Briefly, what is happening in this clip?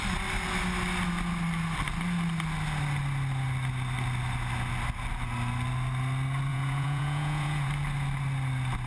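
Yamaha R1 motorcycle's inline-four engine running at speed on track, its note climbing and falling as the bike accelerates and slows, over steady wind rush.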